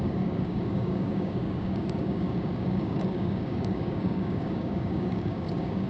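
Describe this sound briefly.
Car engine running with a steady low hum, heard from inside the cabin. A few faint ticks sound over it.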